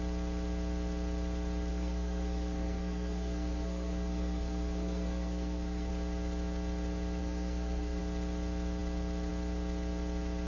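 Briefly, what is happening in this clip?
Steady electrical mains hum: a low buzz with many evenly spaced overtones.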